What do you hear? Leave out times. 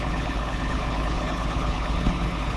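The PACCAR PX-8 8.3-litre diesel of a 2012 Peterbilt 337 crane truck idling steadily while its hydraulic crane is being stowed.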